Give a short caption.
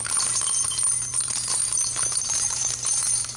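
Dense, high-pitched jingling of small bells, a continuous shimmer of quick tinkles, over a faint steady low hum.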